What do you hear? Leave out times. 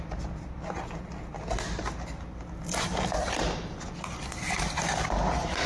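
Cardboard smartwatch packaging being opened and handled.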